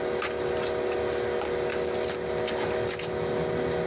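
Pocket knife slitting packing tape on a cardboard box, then the cardboard flaps and packing inside being handled, heard as a string of short scrapes, cuts and clicks over a steady low hum.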